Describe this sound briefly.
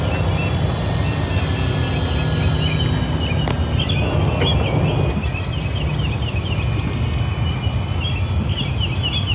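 Birds calling in scattered bursts of chirps and warbles over a steady low rumble.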